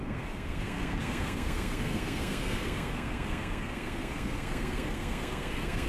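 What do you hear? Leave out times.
Airflow of a tandem paraglider in flight buffeting the camera's microphone.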